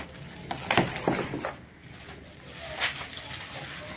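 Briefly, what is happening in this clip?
Clear plastic wrapping on a new fishing rod crinkling and crackling as it is handled and pulled off.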